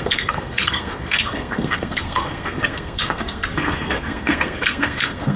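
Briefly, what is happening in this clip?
Close-up wet mouth sounds of two people eating: chewing, lip-smacking and licking whipped cream off their fingers, heard as many short, irregular smacks and clicks.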